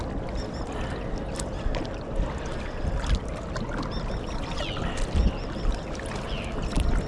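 Water lapping and splashing along a kayak hull as it moves across the water, with a few low bumps and faint bird calls.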